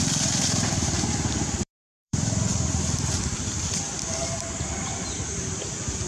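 Outdoor ambience of distant road traffic: a steady low rumble under a steady high hiss. The sound cuts out for about half a second one and a half seconds in.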